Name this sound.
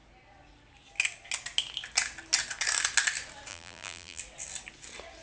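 cat chewing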